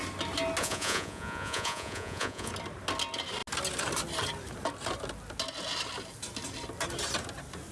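Metal kebab skewers clinking and clattering against one another and the grill as they are handled over the charcoal, a quick irregular run of sharp metallic clicks and knocks over a steady background hiss.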